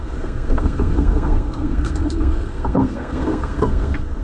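Steady low rumble of a sailing yacht under way, wind and water on the hull heard from inside the cabin, with a few sharp clicks of a spoon against a metal pot. The loudest click comes about three seconds in.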